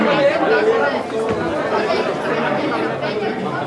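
Several people talking at once, an overlapping chatter of voices in a crowded room with no single clear speaker.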